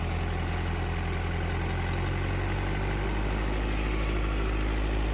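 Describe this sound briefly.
Diesel engine of a combine harvester converted into a loader, running steadily at idle.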